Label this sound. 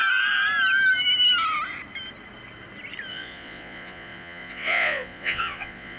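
laughter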